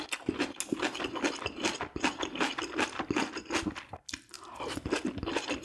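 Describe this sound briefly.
Close-miked chewing and crunching of food: a dense run of wet clicks and crunches.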